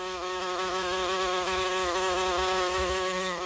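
A steady, fixed-pitch electrical buzz with many overtones, which swells in at the start and fades away near the end.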